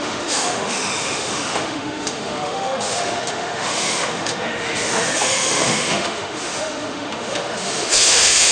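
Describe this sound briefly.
Truck assembly-line workshop noise: scattered metal knocks and clatter.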